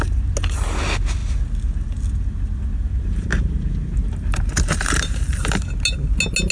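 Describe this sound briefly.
Handling and rustling noises.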